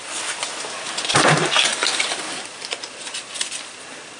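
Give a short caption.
Small clicks and rustles of a paper matchbook being handled.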